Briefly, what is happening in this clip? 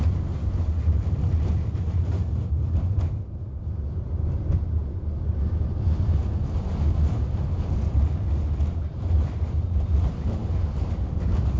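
Running noise of a KTM-19 tram heard from inside the passenger car as it travels between stops.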